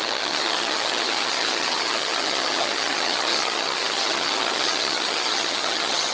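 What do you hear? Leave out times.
Valley stream flowing, a steady noise of running water that steps up and down in level at several cuts.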